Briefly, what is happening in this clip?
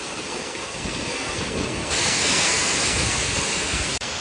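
Surf washing on a beach, with wind gusting over the microphone as low, uneven rumbles.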